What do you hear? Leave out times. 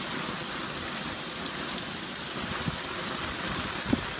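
Heavy rain, with water gushing from a house's downspout and splashing onto concrete, an even steady hiss.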